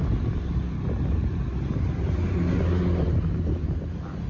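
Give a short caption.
Motorcycles riding along a road: steady engine and road rumble, with wind buffeting the microphone.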